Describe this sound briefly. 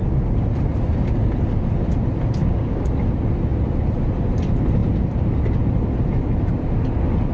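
Truck engine and road noise heard from inside the cab while driving, a steady low rumble.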